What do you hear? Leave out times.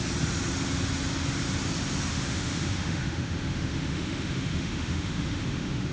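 Automatic car wash heard from inside the car: a steady low rumble and hum of the wash machinery, with water spray hissing on the glass and body.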